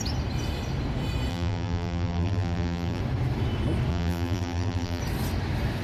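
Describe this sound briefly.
Steady low rumble of city traffic.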